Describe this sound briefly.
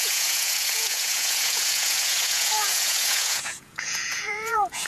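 Live caterpillars sizzling as they are dropped into hot oil in a wok.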